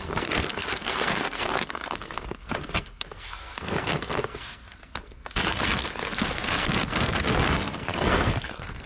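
Woven plastic shopping bags and a plastic food packet rustling and crinkling as they are handled and rummaged through, quieter for a moment around the middle.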